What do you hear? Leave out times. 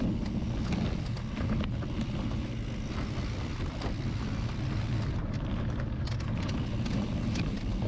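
Steady wind buffeting on the microphone while moving fast along a dirt forest trail, with scattered small clicks and rattles.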